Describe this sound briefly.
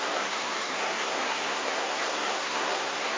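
A fast-flowing river rushing over rocks: a steady, unbroken roar of moving water.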